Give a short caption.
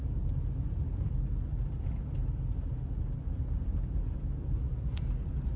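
Steady low rumble of a car's engine and tyres, heard from inside the cabin while driving at low speed.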